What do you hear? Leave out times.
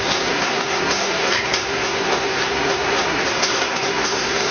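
Paper-converting machinery running: a steady machine hum with a held mid-pitched tone and fast, regular clacking as the line sheets and handles reams of office paper.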